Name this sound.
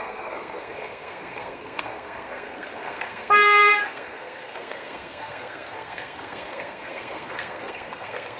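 rain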